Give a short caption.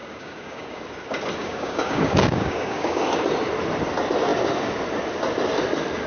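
R160A subway train pulling into an elevated station and slowing to a stop. The wheels clatter over rail joints.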